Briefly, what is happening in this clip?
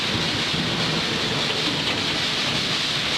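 Nilgiri Mountain Railway steam locomotive.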